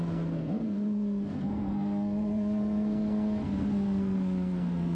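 Suzuki GSX-R600 inline-four engine running under way at steady mid revs over wind noise. The revs dip and pick back up about half a second in, then ease off gradually near the end.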